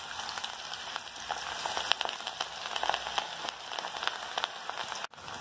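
Hot oil sizzling and crackling in an aluminium kadai as spinach, onion and wheat-flour pakoda batter deep-fries, with a dense patter of fine crackles. The sound cuts out for an instant near the end.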